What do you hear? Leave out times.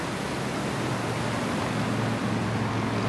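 Steady rushing noise of ocean surf and wind, with a low steady hum in some stretches.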